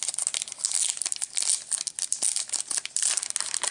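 Clear plastic wrap crinkling and crackling as it is peeled and pulled off a taped bundle of trading card packs.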